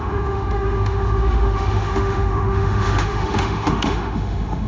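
Canon TS6130 inkjet printer's mechanism running with a steady motor hum, then a sharp click about four seconds in as the paper cassette is pushed home.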